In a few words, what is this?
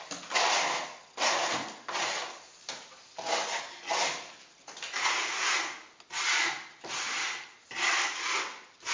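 wall scraper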